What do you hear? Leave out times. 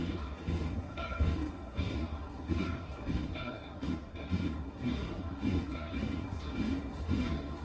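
Steam locomotive working.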